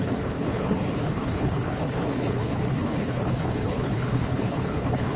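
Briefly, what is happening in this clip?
Airliner cabin noise while the jet taxis: the steady rumble and hum of its jet engines at low power, heard from a window seat.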